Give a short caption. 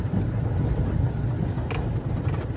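Ford F-350 pickup driving slowly over a gravel dirt track, heard from inside the cab: a steady low rumble of engine and tyres.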